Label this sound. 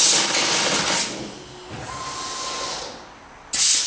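tufting machine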